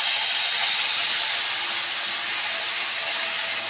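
Batasha sugar syrup poured through a strainer into a hot wok, sizzling with a steady hiss that eases off slightly toward the end.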